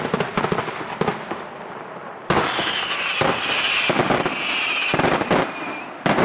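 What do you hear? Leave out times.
Aerial fireworks display.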